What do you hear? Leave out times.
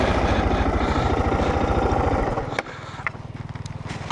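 Single-cylinder dual-sport motorcycle engine pulling up a rocky climb, the revs rising and falling, with gravel and stones clattering under the tyres.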